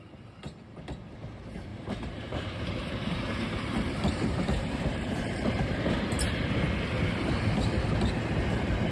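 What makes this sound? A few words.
passenger train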